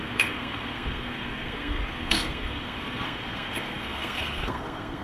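A metal ladle clinks lightly against a stainless steel soup pot, twice and sharply and then a few times faintly. Under it runs a steady hiss that drops away about four and a half seconds in.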